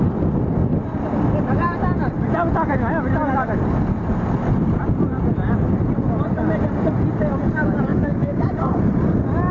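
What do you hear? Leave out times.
A fishing boat's engine running with a loud, steady low rumble. Men's voices call out over it several times.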